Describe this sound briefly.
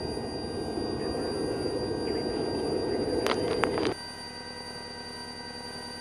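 Steady jet engine and airflow noise aboard the climbing White Knight carrier aircraft, powered by twin turbojets, with a few sharp clicks.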